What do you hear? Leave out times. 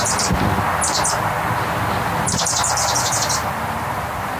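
Hummingbird chattering.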